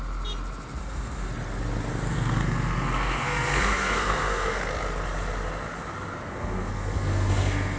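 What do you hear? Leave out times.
Road traffic: vehicles passing along the street.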